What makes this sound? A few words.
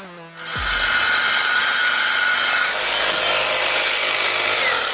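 reciprocating saw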